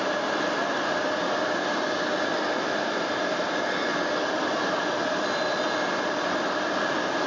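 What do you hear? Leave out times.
Tool and cutter grinder running with its wheel lightly grinding the flutes of a worn end mill, mixed with a vacuum drawing off the grinding dust. It is a steady rush of noise with a few constant tones through it, unchanging throughout.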